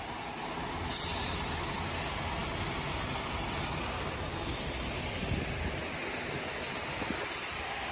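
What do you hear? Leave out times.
Low, steady rumble of heavy diesel semi trucks running.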